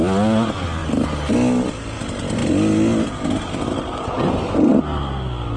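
KTM 150 XC-W single-cylinder two-stroke dirt bike engine revving in repeated short throttle bursts, its pitch rising and falling every half second or so while picking over rocky trail; it is quieter and steadier near the end.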